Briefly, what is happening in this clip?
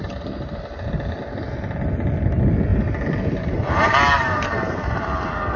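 Gas-powered Raminator RC monster truck's small two-stroke engine revving up and easing off as the truck drives.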